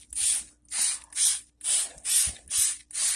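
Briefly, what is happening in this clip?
Plastic trigger spray bottle misting water onto houseplant leaves.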